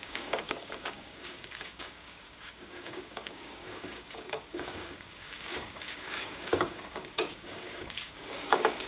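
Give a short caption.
Atlas 10F lathe carriage cranked along the bed by its handwheel.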